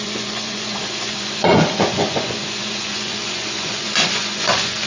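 Shrimp heads and vegetables sizzling as they are sautéed in a stainless steel skillet, with a loud metal clank about one and a half seconds in. Near the end, a spatula knocks twice against the pan as the food is stirred.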